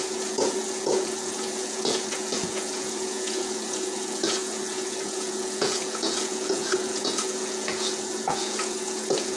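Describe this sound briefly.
A steel tumbler pounding and pressing boiled saag greens in a stainless-steel bowl, mashing them.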